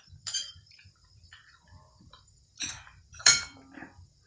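Small eating noises from a person eating by hand at a table: a few short sharp clicks and smacks, the loudest about three and a half seconds in.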